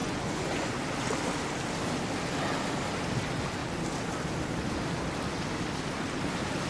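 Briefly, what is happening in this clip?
Steady rush of waves and churning water with wind on the microphone, under the low rumble of a motor boat running fast through the inlet.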